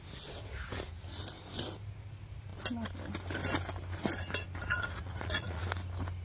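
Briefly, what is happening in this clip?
A scatter of light clicks and clinks of small hard objects being handled.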